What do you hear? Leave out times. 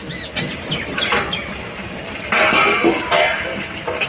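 Metal cookware clinking and clattering: a steel plate lid and utensils knocking against a metal karai of boiling taro stalks.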